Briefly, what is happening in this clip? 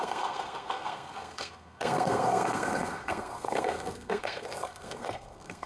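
Skateboard wheels rolling over hard ground, with sharp clacks of the board hitting the ground scattered through.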